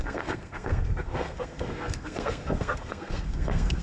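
Footsteps crunching on a dirt-and-gravel trail, several short crunches a second, with wind rumbling on the microphone.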